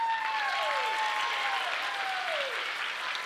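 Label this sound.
audience applause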